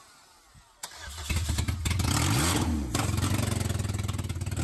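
Demolition-derby car's engine cranking on the starter in an evenly pulsing, steady rhythm. The cranking starts about a second in after a quiet moment, as another start is tried with fuel in doubt after the car's gas tank tipped over.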